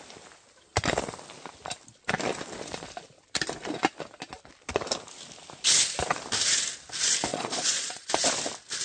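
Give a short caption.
Irregular crackling and crunching from hands-on work.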